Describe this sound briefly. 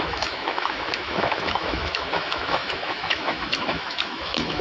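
Close-miked eating sounds of a person eating rice by hand: irregular wet chewing clicks and lip smacks, with the soft rustle of fingers mixing rice on a plate.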